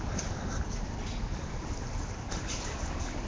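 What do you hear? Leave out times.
Steady low rumbling background noise with faint, indistinct voices and a few short clicks.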